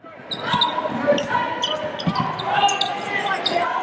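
Live sound of a basketball game in a gym: a ball bouncing on the hardwood amid the voices of players and spectators. It starts abruptly just after the opening.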